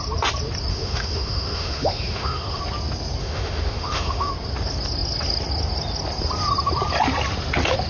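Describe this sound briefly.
Rural outdoor ambience: an insect keeps up a steady high trill throughout, while birds give short chirping calls at intervals. A few sharp clicks are scattered through it.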